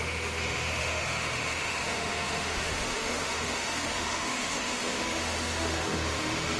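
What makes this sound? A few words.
reciprocating saw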